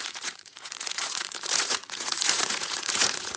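Thin plastic crinkling as a strip of small clear bags of diamond-painting drills is handled, a crackly rustle that grows louder about halfway through.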